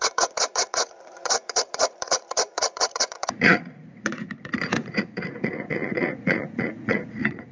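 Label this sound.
thread file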